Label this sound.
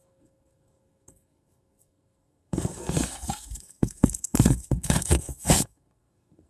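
rustling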